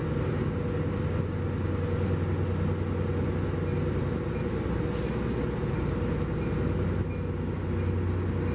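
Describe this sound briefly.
Diesel locomotive engines running steadily with a loud, constant low hum as trains stand and creep through the station.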